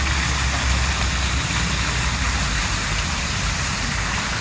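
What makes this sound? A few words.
fountain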